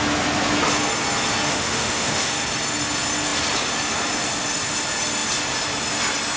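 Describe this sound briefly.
Tandem log bandsaw cutting through a log as the hydraulic carriage feeds it, a loud steady sawing noise with a high whine.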